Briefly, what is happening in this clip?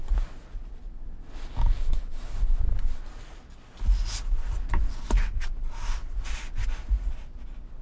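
A kitchen knife sawing through a thick slice of soft white bread on a wooden cutting board: irregular rasping strokes through the crust and crumb.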